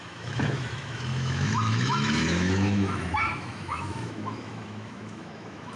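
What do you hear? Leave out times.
A motor vehicle's engine running and accelerating.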